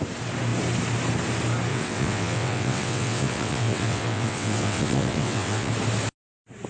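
Speedboat engine running steadily at speed, a constant low hum under the rush of wind and spray from the hull, recorded on board. It drops out for a moment near the end, then resumes.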